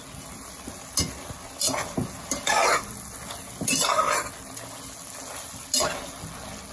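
Slotted spatula scraping and knocking against a pot while stirring shredded chicken, about five strokes at irregular intervals, one of them a longer scrape. A low sizzle of the chicken cooking runs underneath.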